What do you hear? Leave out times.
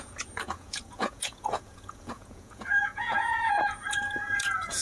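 Close-up eating sounds: chewing, lip-smacking and sharp mouth clicks as rice and buffalo meat curry are eaten by hand.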